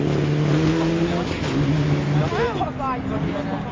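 Rally car engine running at high revs, its pitch stepping up and down with gear changes.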